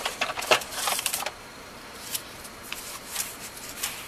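Small clicks and scraping of plastic parts as the brush roll of a Rainbow E-Series power nozzle is pried out of its housing with a screwdriver, busiest in the first second and a half, then only a few faint clicks.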